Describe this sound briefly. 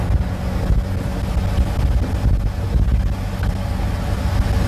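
Vehicle running along a rough concrete forest road, heard on board: a steady low engine drone with road and tyre rumble.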